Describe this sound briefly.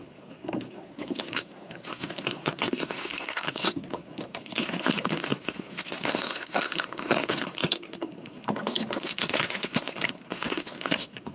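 Vinyl stickers being peeled off a glossy backing sheet by hand and pressed onto paper: crackly peeling and crinkling in uneven bursts.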